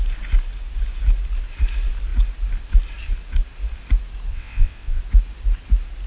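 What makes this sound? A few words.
footsteps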